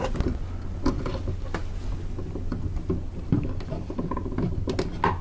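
Light clicking and scratching of hands working electrical wires and orange-lever Wago connectors in a plastic switch box. There is a scatter of small, irregular clicks.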